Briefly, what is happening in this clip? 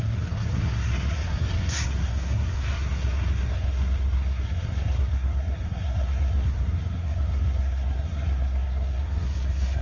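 Several Union Pacific diesel-electric freight locomotives passing close by under power, their engines running with a loud, steady low rumble.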